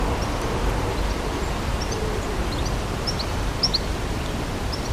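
Small birds chirping: scattered short, high calls over a steady low outdoor background noise.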